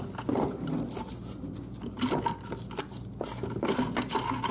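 Irregular scraping, clinks and taps of hand tools against a metal mower gearbox housing as old packed grease and dirt are cleaned out of it.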